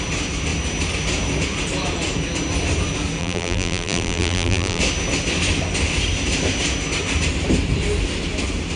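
An R46 New York City subway car heard from inside while running at speed: a steady low rumble of wheels and running gear, with repeated clacks over rail joints and a thin high whine that drops out twice.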